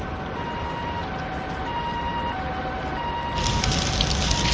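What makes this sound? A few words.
siren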